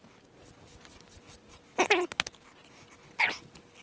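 A Scottish Highland bull blowing out hard through its nose twice, a short snort about halfway through and another a second and a half later, with a couple of faint clicks between them.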